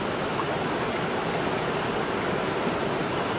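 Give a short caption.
Steady rushing of a flowing stream, an even wash of water noise with no distinct events.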